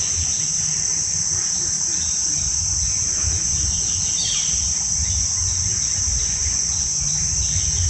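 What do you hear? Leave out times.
Steady, high-pitched chorus of insects, with a low rumble coming and going underneath.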